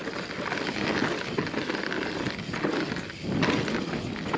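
Mountain bike tyres crunching over loose volcanic rock, with a steady run of small clicks and rattles from stones and the bike.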